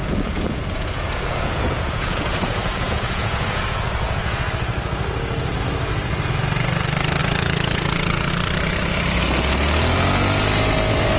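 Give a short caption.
Wind rushing over the microphone of a riding scooter, easing as it slows at a junction, where a low scooter engine note comes through.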